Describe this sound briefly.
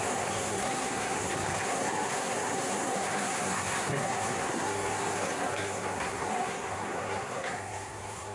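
Motorised window blinds lowering, their motors giving a steady hum.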